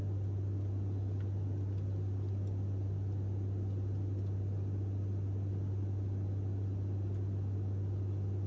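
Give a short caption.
Steady drone of an ATR 72-500 turboprop in cruise, heard inside the cabin near the propeller: a loud, even, low propeller hum over a rumble from the Pratt & Whitney PW127 engines and the airflow.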